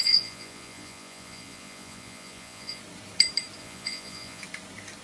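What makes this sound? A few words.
cat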